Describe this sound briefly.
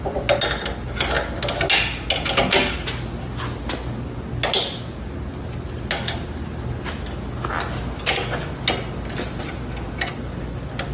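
Irregular light metallic clicks and clinks, a few at a time, as a monkey handles fittings, lines and parts on a car engine.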